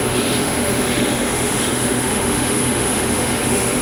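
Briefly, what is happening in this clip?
Steady outdoor drone: a high, thin, unbroken insect chorus over a low steady hum.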